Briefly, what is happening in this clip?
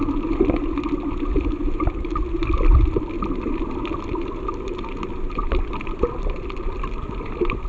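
Muffled underwater sound picked up by a camera held under the sea: a low hum that slowly rises in pitch over the first two-thirds or so, with scattered sharp clicks and low thumps.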